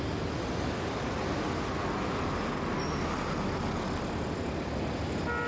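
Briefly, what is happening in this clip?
Street traffic: a steady wash of car noise from vehicles driving past.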